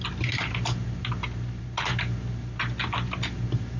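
Computer keyboard typing: an irregular run of keystroke clicks, with a sharper click about halfway through.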